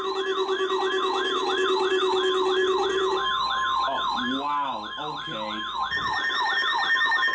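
Dozens of NOAA weather radios sounding their alert alarms together for a required weekly test. Warbling siren alarms repeat about three times a second over a layer of steady beeping tones, among them the 1050 Hz weather-alert tone. One tone drops out partway through and another starts, and the warbling stops near the end.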